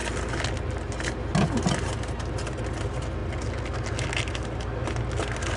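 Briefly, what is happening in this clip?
Plastic packaging around a cod fillet crinkling as it is handled and snipped open with scissors.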